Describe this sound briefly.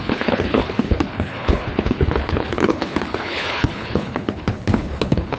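Fireworks display: a rapid, unbroken string of bangs and crackles from bursting fireworks.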